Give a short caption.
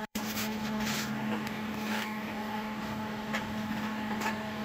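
Steady electrical hum, with a few faint clicks scattered through it.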